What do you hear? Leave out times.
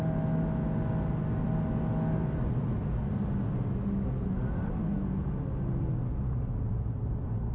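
Toyota GR Yaris's turbocharged three-cylinder engine under hard acceleration on track, rising in pitch.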